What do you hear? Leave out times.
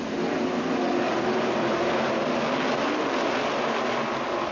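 A pack of winged sprint cars' V8 engines running hard and passing in a loud, rising and falling wall of sound.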